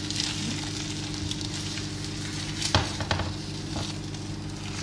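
Sausages and eggs frying in a pan with a steady sizzle over a low hum. A few sharp knocks of a utensil against the pan come about three seconds in.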